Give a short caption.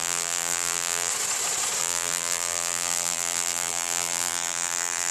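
VST Shakti 130 DI power tiller's single-cylinder diesel engine running steadily with a fast, even knock while it drives a front-mounted reaper attachment cutting standing wheat.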